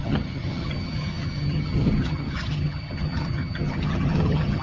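Wind buffeting the microphone on a boat at sea, a heavy fluctuating rumble, with a thin steady high whine and scattered small clicks over it.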